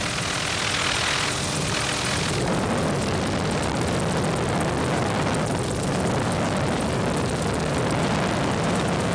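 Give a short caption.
Helicopter in flight heard from inside the cabin: the engine and rotors running as a loud, steady noise.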